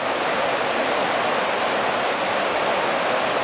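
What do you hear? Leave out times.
Steady rush of a fast mountain stream running over rocks.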